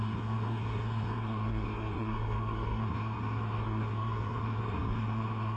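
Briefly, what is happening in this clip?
A boat's engine running steadily at an even speed.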